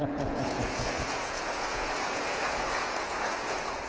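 Audience applauding: many hands clapping in a dense, steady patter that fades away near the end.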